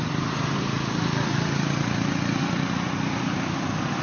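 Steady low engine rumble of a passing motor vehicle, swelling slightly a second or two in and easing off.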